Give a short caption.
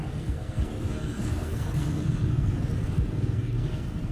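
Street traffic rumbling steadily.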